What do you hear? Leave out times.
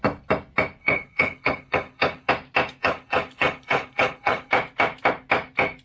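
Hammer tapping a wetted fireclay brick down into its mortar bed.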